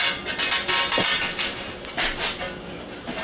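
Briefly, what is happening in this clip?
Scattered clinks and knocks of metal hand tools and loose porcelain tile on a tile floor during tile removal.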